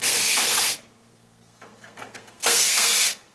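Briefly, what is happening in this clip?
Cordless drill driver spinning out the case screws of a microwave oven through a tamper-proof Torx bit.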